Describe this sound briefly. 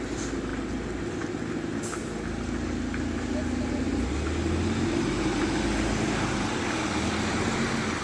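Articulated city bus pulling away, its engine running as a steady low rumble.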